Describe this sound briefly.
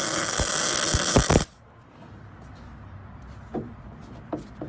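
Arc welder laying a short weld on steel tubing.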